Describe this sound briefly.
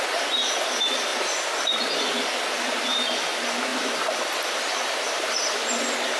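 A small woodland stream running over rocks, a steady rush of water with its low end filtered out, and forest birds chirping and calling in short scattered phrases throughout, a few calls standing out louder.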